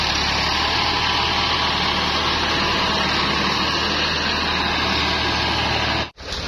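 Massey Ferguson 260 Turbo tractor's three-cylinder diesel engine running steadily under load as it pulls a tine cultivator and levelling plank over cloddy soil. The sound breaks off for an instant about six seconds in, then carries on a little quieter.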